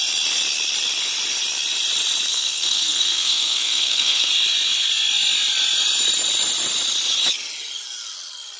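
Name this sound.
angle grinder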